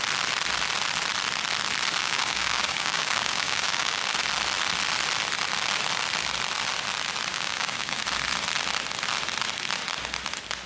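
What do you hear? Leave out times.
A row of firework ground fountains (gerbs) spraying sparks.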